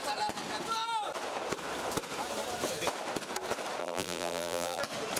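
A string of firecrackers crackling, with rapid, irregular pops throughout, over crowd voices.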